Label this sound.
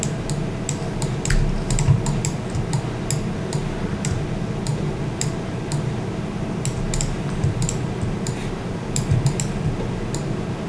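computer keyboard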